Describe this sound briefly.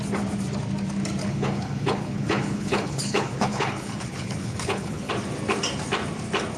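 A hand scraper rasping and clicking along the edge of an aluminium engine cover in quick, irregular strokes as old gasket material is scraped off, over a steady low hum.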